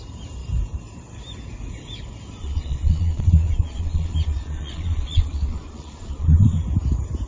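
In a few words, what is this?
wind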